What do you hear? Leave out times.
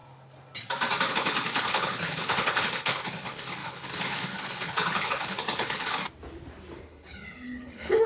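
A few low knocks.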